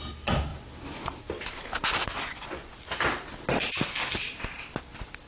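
Handling noise: irregular light clicks, taps and rustles as the camera is moved about, with a sharper click at the very end.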